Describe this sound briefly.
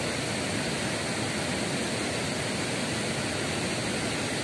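Waterfall: the steady rush of falling water, an even hiss that does not change.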